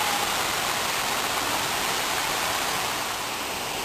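Havasu Falls pouring into its plunge pool: a steady rush of falling water, a little quieter about two and a half seconds in.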